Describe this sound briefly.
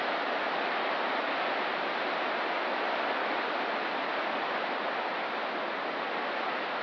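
Ocean surf as a steady, even rushing noise that swells only slightly in loudness, with no single wave breaking out from it.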